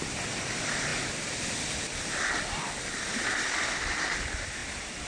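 Cross-country skis sliding over snow: a steady hiss with a few louder swishes from the strides.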